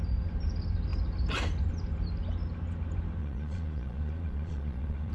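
Steady low rumble of a car driving, with a short higher-pitched sound about one and a half seconds in.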